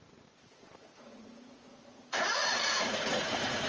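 Predator 670cc V-twin engine starting: a faint hum, then about two seconds in it fires straight off with no hesitation, runs loudly for a moment and settles into a steady idle. It runs on a GX670-type carburettor with a handmade air filter, and the owner calls it the best it's ever run.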